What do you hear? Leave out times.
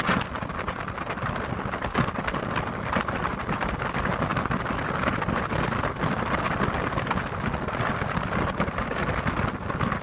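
Motorboat under way: a steady rush of wind and water over the engine's drone.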